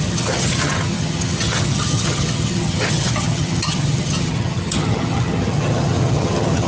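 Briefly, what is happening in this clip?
Snow crab legs and crab meat sizzling on a steel teppanyaki griddle, a steady hiss broken by many sharp clicks and scrapes of metal spatulas on the plate.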